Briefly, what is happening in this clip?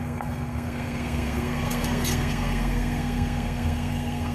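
A few faint clicks and light knocks from a glass plate and a metal spoon being handled, over a steady low hum.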